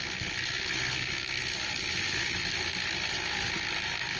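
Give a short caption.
Cessna 182H's six-cylinder Continental O-470 engine and propeller running steadily, with heavy wind rush over an outside-mounted camera.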